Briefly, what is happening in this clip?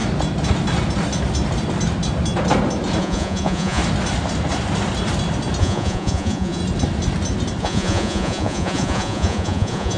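CN freight train cars rolling through a level crossing: a steady rumble and clatter of steel wheels on the rails, with the crossing signal's bell ringing repeatedly over it.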